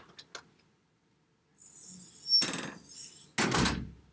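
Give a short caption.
A few handling knocks and thumps.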